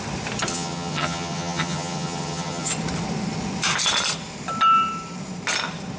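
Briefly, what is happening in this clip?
Scattered metallic clicks and scrapes of a pointed tool working against a brake caliper and its worn-down pads.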